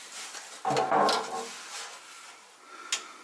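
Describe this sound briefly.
A metal oil pan being lifted and fitted up against the underside of an engine block, with scattered knocks and scrapes of metal.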